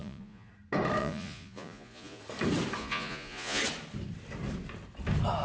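Driveshaft slip yoke being pushed and wiggled onto the transmission output shaft: a string of irregular metal clunks and scrapes as it binds and is worked on, with a sharp knock about half a second in.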